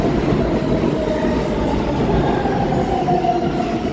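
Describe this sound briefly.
R160B subway train pulling into the station.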